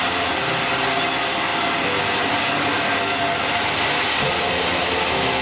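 Sawmill machinery running steadily: a continuous drone from the saw and its drive, with a few steady tones held through it.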